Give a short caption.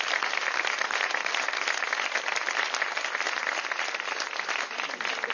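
Audience applauding.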